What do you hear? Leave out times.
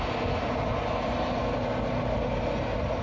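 Diesel engine of a Class 43 HST power car running steadily as the train moves slowly away, its sound easing a little.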